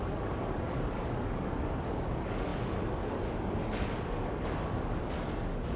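Steady background room noise in a large hall, with a few faint rustles.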